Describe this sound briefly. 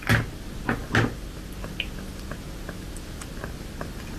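Cat chewing dried stale bread.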